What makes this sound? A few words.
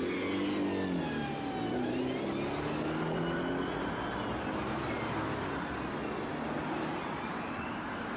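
siren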